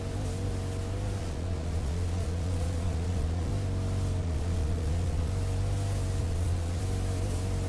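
Playback noise from a blank stretch of old videotape: steady hiss and mains hum, with two faint tones that waver slightly in pitch.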